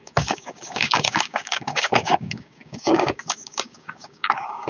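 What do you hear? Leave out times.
Cardboard hobby box being torn open by hand, and plastic-wrapped trading-card packs crinkling and rustling as they are lifted out and set down in stacks.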